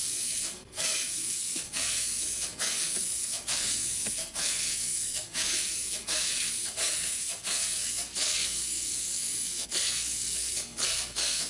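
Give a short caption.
Rust-Oleum Universal aerosol spray paint can hissing in a run of short spray passes.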